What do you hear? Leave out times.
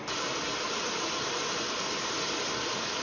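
Lockheed C-5A Galaxy's GE TF39 turbofan engines running on the ramp: a steady roar with a thin high turbine whine.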